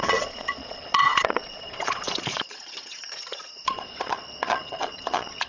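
Clicks and clinks of a spoon working in a bowl of stew, with liquid sounds from the broth; the loudest clink comes just over half a second in. Crickets chirp steadily throughout.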